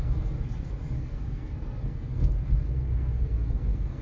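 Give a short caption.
Car driving on the road: a steady low rumble of tyres and engine.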